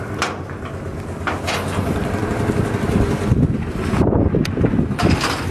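A vehicle engine running steadily at idle, with several short metallic clanks and rattles from a sheet-metal gate being pushed open.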